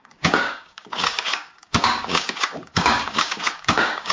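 Nerf Elite 2.0 Spectre Rev 5 foam-dart pistol being primed and fired four times, about a second apart: each shot is a sharp snap from the spring-driven plunger, with the sliding of the rear priming handle being pulled back between shots.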